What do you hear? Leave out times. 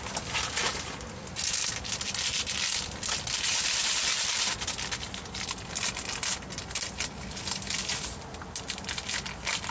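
Plastic instant-ramyeon packets crinkling and tearing in several bursts, over the steady bubbling of water boiling in a small aluminium pot.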